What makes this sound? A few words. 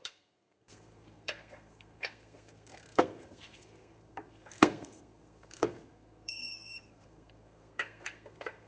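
torque wrench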